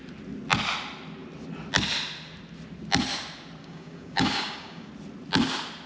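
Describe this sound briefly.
Axe blows driving a felling wedge into the back cut of a tree.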